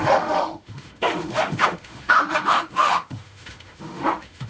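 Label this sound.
puppy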